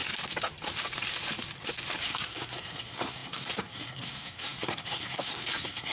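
Bubble wrap on a package crinkling and crackling as hands turn it over and start to unwrap it, with many irregular sharp crackles.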